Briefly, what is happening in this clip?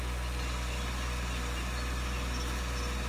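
Heavy truck's diesel engine idling steadily, a constant low hum.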